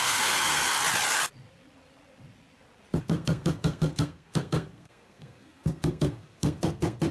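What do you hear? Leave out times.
An electric drill drilling into a pine board in two short runs, each winding up and spinning down.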